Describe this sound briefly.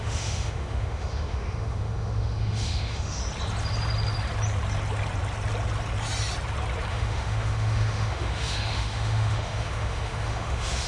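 Steady outdoor ambience: an even wash of noise over a low rumble, with a few short high chirps scattered through.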